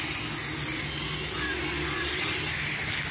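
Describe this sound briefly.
Russell's viper giving a long, steady defensive hiss.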